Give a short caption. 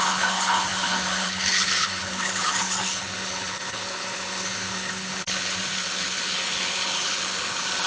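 CNC router spindle running with its cutter milling letters into a polycarbonate sheet: a steady hum with a high hiss.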